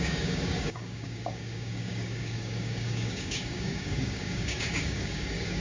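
Steady low room hum with a few faint short clicks. The background drops abruptly about half a second in.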